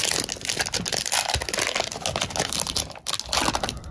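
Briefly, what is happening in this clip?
Foil wrapper of a Pokémon card booster pack crinkling and being torn open by hand: a dense, irregular run of crackles with a couple of short pauses.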